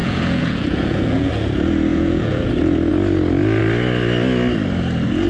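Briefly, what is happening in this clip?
Off-road racing motorcycle engine heard up close from the rider's chest, revving hard and dropping back over and over as the throttle is worked through the turns and gears of a race course.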